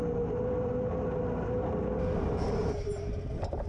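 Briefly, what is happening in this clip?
Case IH Puma 240 tractor's six-cylinder diesel working under load while pulling a reversible plough, a steady drone with a held whine.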